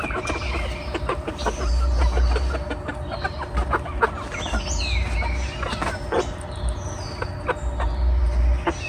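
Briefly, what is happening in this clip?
Young backyard hens clucking softly and giving many short, falling chirps as they perch and settle, with a low rumble coming and going underneath.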